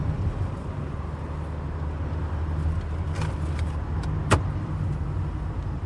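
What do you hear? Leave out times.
Car driving, heard from inside the cabin: a steady low hum of engine and road noise.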